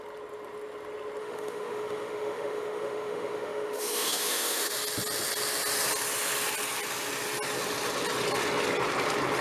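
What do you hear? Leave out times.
Rice frying in hot ghee in a pan, a sizzle that grows louder.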